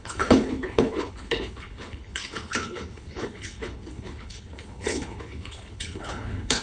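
Two people eating at a table: scattered short clinks of spoons and chopsticks against bowls and a pan, with slurping and chewing.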